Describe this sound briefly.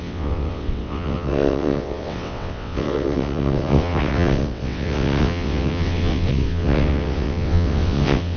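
Ski-Doo Summit two-stroke snowmobile engine running steadily under way.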